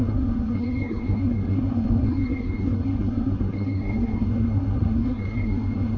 A coin-operated laundry, with a lot of washing machines operating. Soporific sound !